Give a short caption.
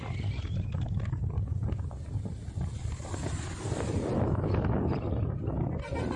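Wind buffeting the microphone of a moving motorbike, a heavy, rough rumble.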